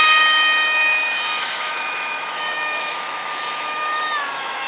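Radio-controlled model jet's motor whining at high throttle, a steady high-pitched tone that fades as the plane flies off. About four seconds in, the pitch drops slightly as the throttle eases.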